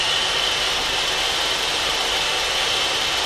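Circular saw in a Triton Workcentre running steadily, an even hiss with no sharp cutting whine.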